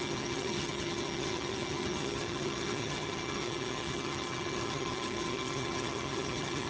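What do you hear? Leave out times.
A steady mechanical drone with a constant whine, like an appliance motor running, broken only by a few faint low bumps.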